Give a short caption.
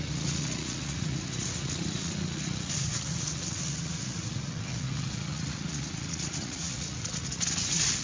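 A steady low rumble like a running engine.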